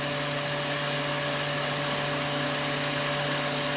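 Rotary vane vacuum pump running with a steady, unchanging hum as it pulls a resin trap down to deep vacuum, below 30 millibar and still dropping.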